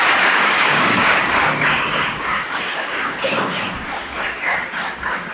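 Audience applauding, dense at first, then thinning to scattered claps and fading away.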